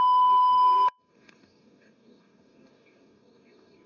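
A loud, steady test-tone beep, the kind played over TV colour bars, lasting about a second and cutting off sharply. After it comes faint outdoor background with scattered short bird chirps.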